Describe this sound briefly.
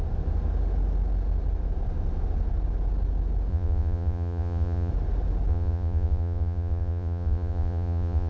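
Tugboat's diesel engines running steadily: a constant deep rumble that does not change, muddied by vibration from a camera mounted where it shakes with the hull.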